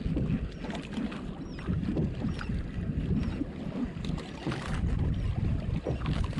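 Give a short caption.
Wind buffeting the microphone and sea water lapping around a small outrigger fishing boat, with scattered light knocks and clicks.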